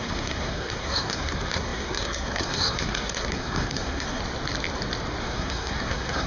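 Small dog licking and smacking its mouth on sticky peanut butter: faint, irregular wet clicks of tongue and lips.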